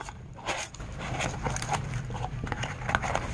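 A small cardboard box being opened by hand and its wrapped contents handled: light scraping and rustling with scattered small clicks.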